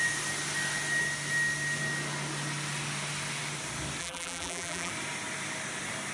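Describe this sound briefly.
Steady mechanical hum and hiss of an Okuma MX55 VA vertical machining center standing powered up, not cutting.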